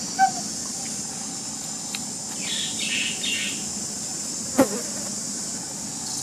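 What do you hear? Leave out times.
Steady high-pitched insect chorus.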